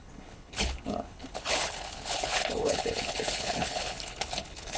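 Clear plastic packaging crinkling as a silicone stamp set on a green backing card is handled and slid out of its sleeve. There is a soft knock about a second in and another near the end.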